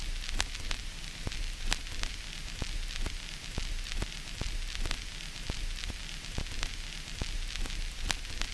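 Vinyl record surface noise: steady hiss with irregular crackles and pops, over a low hum.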